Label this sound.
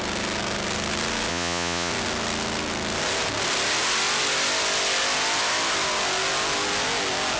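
drag car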